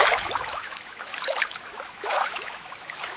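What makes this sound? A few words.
lake waves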